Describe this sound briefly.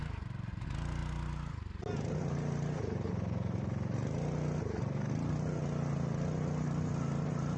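Polaris Hammerhead Mudhead 208R off-road go-kart's single-cylinder 208cc engine running as the kart is driven through mud, its pitch rising and falling with the throttle.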